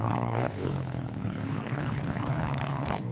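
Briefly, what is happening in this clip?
Racing quad bike (ATV) engines revving and running hard around a dirt track, the engine note rising and falling as the quads accelerate and back off through the corners.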